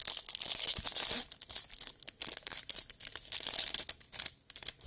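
The wrapper of a 2022 Bowman Draft Lite baseball card pack being torn open and crinkled in the hands. The crinkling is densest for about the first second and a half, then comes in shorter rustles and stops shortly before the end.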